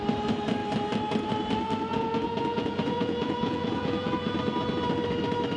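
A long, horn-like tone held without a break, its pitch creeping slightly up and then sinking, over a fast, even clatter of beats.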